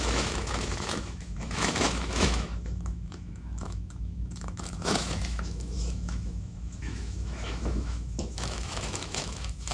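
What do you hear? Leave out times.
Paper table cover crinkling and rustling under the patient's head while a wound is stitched, with scattered small clicks.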